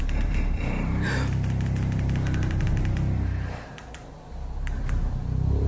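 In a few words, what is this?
bed massager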